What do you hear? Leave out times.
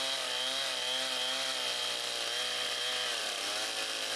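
Two-stroke Stihl chainsaw running at high revs while ripping lengthwise through a log in a chainsaw mill. The engine note sags and recovers several times as the cut loads it, over a steady high whine.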